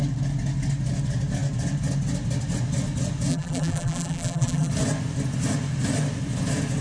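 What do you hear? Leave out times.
First-generation Chevrolet Camaro SS's V8 idling with a loud, steady, uneven rumble.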